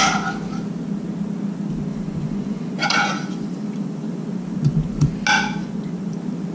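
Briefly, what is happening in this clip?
A spoon clinking against a skillet as sauce is served out.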